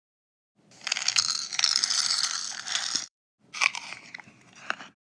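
Crunching and chewing, as of a mouthful of crisp cereal, starting about half a second in and lasting about two and a half seconds, then a shorter, quieter stretch of crunching with a few sharp clicks.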